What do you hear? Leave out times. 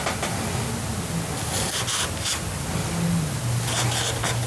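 Compressed charcoal stick scratching across drawing paper in quick, short strokes that come in bursts with brief pauses, all faint. A low steady hum runs underneath.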